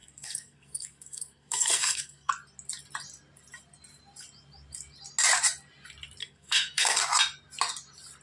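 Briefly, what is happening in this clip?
Kitchen utensils clinking and scraping against a dish as chicken is mixed with salt and ginger-garlic paste. Scattered light clinks run throughout.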